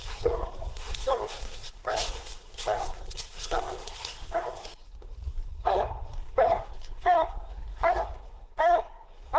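Redbone coonhound barking treed: short, regular barks a little over one a second. This is the sign that the hound has a raccoon up the tree.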